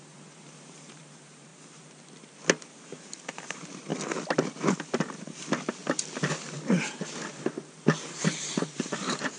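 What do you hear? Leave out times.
Close handling noise from an ice angler and his gear.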